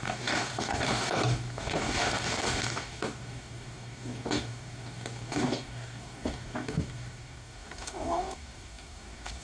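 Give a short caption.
Hands working with a glass vase of potting soil on a plastic-covered table: irregular knocks of glass on the tabletop.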